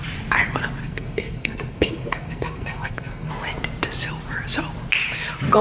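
Hushed, faint voices whispering away from the microphone, with small scattered knocks and one sharp click about four and a half seconds in.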